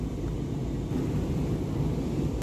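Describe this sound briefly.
Jet airliner in flight heard from inside the cabin: a steady low rumble of engines and rushing air.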